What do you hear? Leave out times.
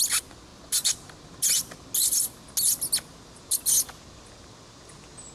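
A mink crunching hard dry food.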